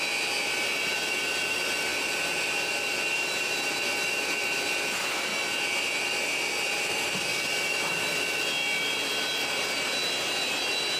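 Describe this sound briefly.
Steady, loud running noise of an industrial shear cross-cutting line and its roller conveyor, with several steady high-pitched whines over an even mechanical rush.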